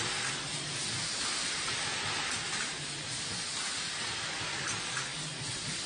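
Multi-lane round-corner stick-pack packing machine running: a steady mechanical hum and hiss, with a sharp click about every two and a half seconds as it cycles.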